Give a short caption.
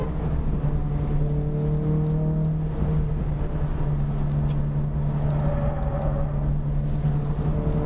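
Renault Clio 3 RS's 2.0-litre four-cylinder engine at speed, heard from inside the cabin with road and wind noise.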